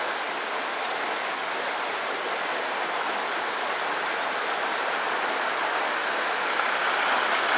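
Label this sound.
traffic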